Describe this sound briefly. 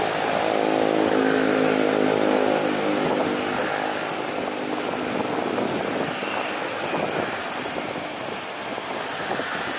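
Lockheed C-130 Hercules taxiing, its four Allison T56 turboprops and four-bladed propellers running with a steady drone.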